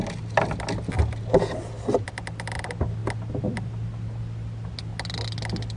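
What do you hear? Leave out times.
Conventional fishing reel's bait clicker ratcheting rapidly as a fish, taken for a shark, pulls line off the spool.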